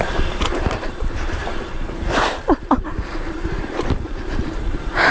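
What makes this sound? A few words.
breathing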